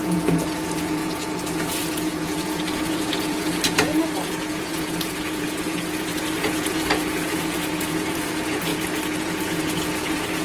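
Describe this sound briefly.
Sauce simmering in a pan around milkfish and tofu, a steady bubbling with small pops now and then, over a steady low hum.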